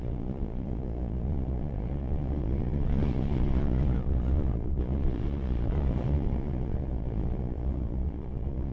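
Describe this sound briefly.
Wind from a paraglider's flight buffeting the camera microphone: a loud, gusty low rumble that swells and eases throughout.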